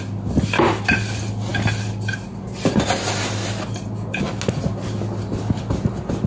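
Wooden rolling pin knocking and rolling over layered croissant dough on a wooden pastry board: a run of irregular taps and thuds, the loudest about half a second in. A steady low hum runs underneath.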